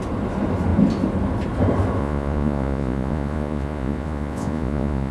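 Kintetsu 50000-series Shimakaze limited express running at speed, heard from inside its front car: a steady low rumble of wheels on track with a few faint clicks.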